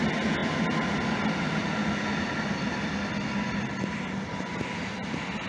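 EN57AL electric multiple unit drawing away from the station. Its running noise, a steady low hum with a faint higher whine, fades slowly as the train recedes.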